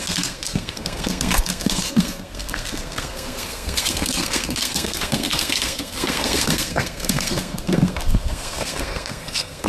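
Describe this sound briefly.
Puppies playing on a hardwood floor: claws clicking and scrabbling on the boards, with bumps and knocks.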